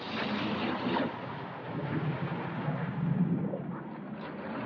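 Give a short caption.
A low-flying military fast jet's engine noise as it passes and draws away, loud and steady.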